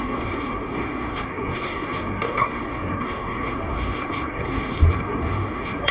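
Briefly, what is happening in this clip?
Boiled potatoes being mashed with a metal wire potato masher in a glass bowl: soft, repeated strokes of the masher pressing and scraping through the potatoes.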